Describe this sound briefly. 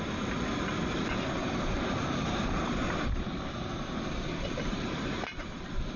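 Coleman gasoline camp stove burner running steadily under a covered pot of water heating toward the boil.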